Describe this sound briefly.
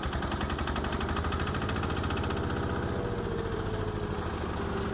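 Small compact tractor's diesel engine, running uncovered with its hood off.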